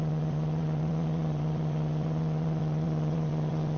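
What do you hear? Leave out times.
Motorboat engine running steadily at speed under the load of towing tubes.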